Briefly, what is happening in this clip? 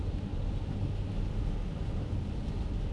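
Acura MDX heard from inside the cabin, pulling away from a stop on a wet road: the engine drone climbs in steps as the car gathers speed, over a steady hiss of tyres on wet pavement.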